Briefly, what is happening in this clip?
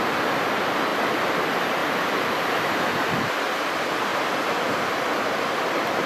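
Ocean surf breaking on a sandy beach, a steady wash of waves.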